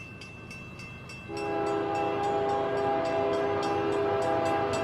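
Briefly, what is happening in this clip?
Diesel freight locomotive horn sounding the grade-crossing signal, two long blasts, a short one and a long one, over the steady ringing of the crossing bell.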